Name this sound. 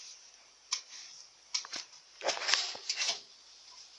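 phone handling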